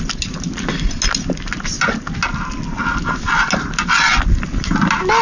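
Metal spoon scraping and clinking in a pan of curd, with scattered small knocks and rubbing. Near the end comes a short cry that falls in pitch.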